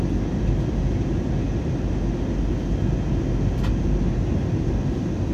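Steady cabin noise of an Airbus A320 airliner in flight during its arrival descent: a constant rumble of engines and airflow, heard from inside the passenger cabin and heaviest in the low end.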